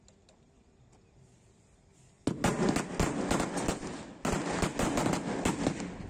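Firecrackers going off on the ground: a sudden start about two seconds in, then rapid crackling and sharp bangs in quick succession, with a short break about four seconds in.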